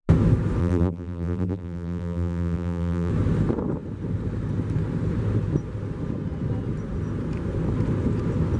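Wind rushing over the microphone on the open deck of a moving ferry, over the steady low drone of the ferry's engines. The sound drops out for a moment just after the start.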